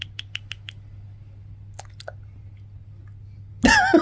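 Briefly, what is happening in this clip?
Small mouth clicks from a woman pulling faces.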